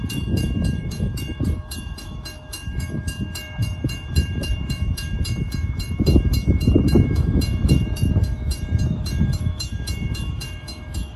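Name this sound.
crossing bell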